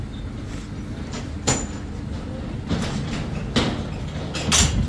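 Metal parts of a funfair ride clanking and knocking during dismantling, about five sharp knocks spread through, over a steady low engine running.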